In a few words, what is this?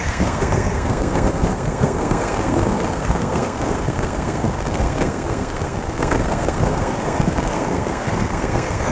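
wind noise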